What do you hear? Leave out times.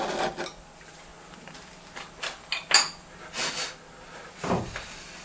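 Light handling noises as a milled polyethylene block is picked up and moved among plastic chips on a machine vise: a brief rubbing scrape.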